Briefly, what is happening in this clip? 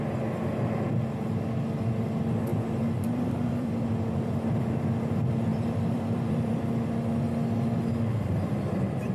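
Steady road and engine noise heard from inside a car cruising on a highway. A steady humming tone underneath shifts pitch up or down a few times.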